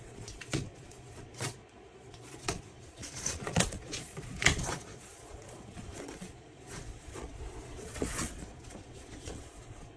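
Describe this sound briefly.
Cardboard shipping box being opened by hand.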